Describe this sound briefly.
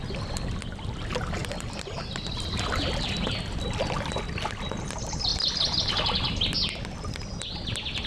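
Campfire crackling over a steady flowing river.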